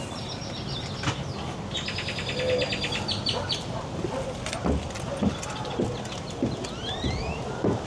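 Footsteps climbing wooden porch stairs: about six knocks in a steady walking rhythm from about halfway through. Birds chirp and trill in the background, mostly in the first half.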